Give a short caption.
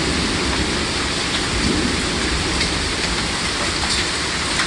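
Heavy downpour of rain and hail, a dense steady hiss.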